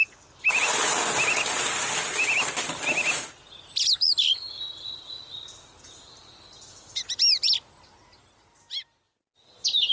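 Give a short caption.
Small birds chirping in many short, high calls scattered throughout.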